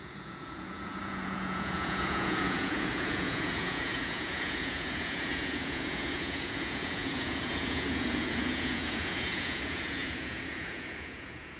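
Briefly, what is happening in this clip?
Locomotive-hauled SBB train of Einheitswagen passenger coaches passing through at speed without stopping.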